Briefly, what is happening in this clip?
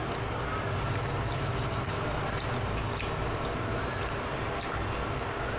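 Fingers mixing rice with dal by hand on a plate: soft, wet squishing with scattered small clicks, and faint chewing.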